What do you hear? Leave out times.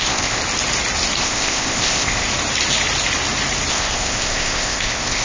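Torrential rain falling steadily: a dense hiss of drops pattering on surfaces.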